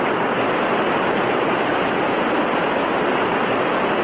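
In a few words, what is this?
water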